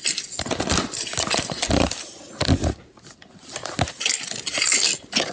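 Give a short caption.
Handling noise from a wooden snap mouse trap and the camera: scattered clicks, small metallic clinks and knocks with stretches of rustling as the trap's spring-loaded wire kill bar is pulled back and the camera is moved about.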